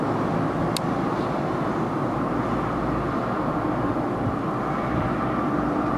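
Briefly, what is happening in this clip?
Steady outdoor rumble of distant engine noise.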